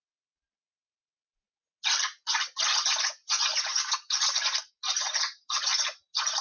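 Games Workshop spray gun with its nozzle held in water, fired in about eight short hissing bursts starting about one and a half seconds in, flushing black primer out of the gun.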